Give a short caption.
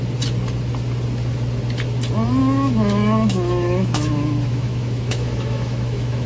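Eating sounds of spicy instant noodles: scattered sharp clicks of chopsticks on a plate and a metal bowl, with chewing and slurping, over a steady low hum.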